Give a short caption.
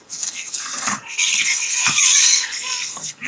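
Cat yowling in distress as a jagdterrier handles it roughly.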